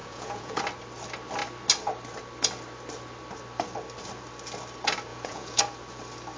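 Irregular light clicks and knocks of kitchen utensils and asparagus being handled, a few louder taps among them, over a faint steady hiss.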